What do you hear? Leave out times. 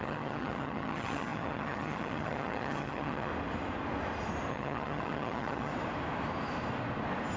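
A train rolling through a grade crossing: a loud, steady rumble of wheels on rail that holds without a break, with scattered clicks.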